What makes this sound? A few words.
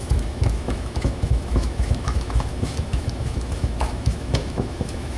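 spatula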